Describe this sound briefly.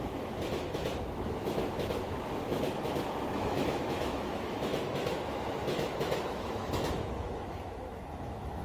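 JR East E231 series electric train passing through a station without stopping.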